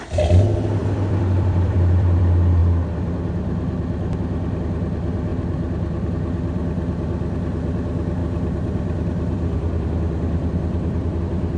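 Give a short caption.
Ford F-150's 5.4-litre V8 cold-starting, heard at the tailpipe.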